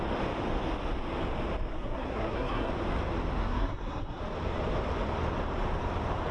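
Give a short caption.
Steady road traffic and vehicle engine noise.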